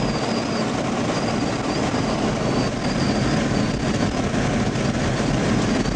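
Steady road and engine noise of a car driving, heard from inside the cabin, with a thin high whine that comes and goes.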